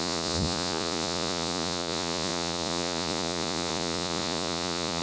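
Steady rushing of the Merced River, an even, unbroken noise of fast-flowing water.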